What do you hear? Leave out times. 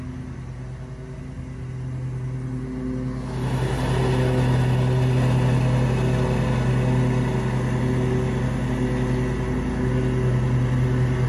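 Commercial lawn mower engine running steadily while mowing.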